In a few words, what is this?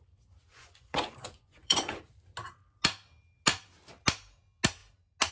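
hammer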